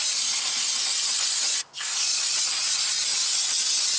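Aerosol can of brake cleaner spraying in a loud, steady hiss, cut off briefly about one and a half seconds in and then sprayed again until the end.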